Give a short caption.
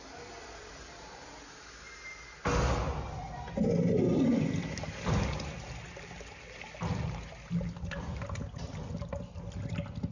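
Commercial wall-hung toilet with a flushometer valve flushing.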